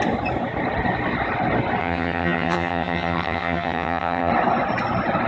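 Steady engine drone, like an engine idling, with no change in pitch or level.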